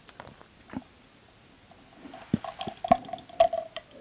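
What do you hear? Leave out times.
Ice cubes clinking against a glass jar mug of cola as it is handled and drunk from.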